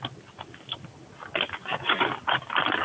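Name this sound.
paper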